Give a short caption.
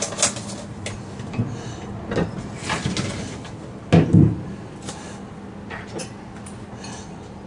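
Kitchen handling sounds: scattered light clicks and knocks of containers and dishes being moved about on a counter.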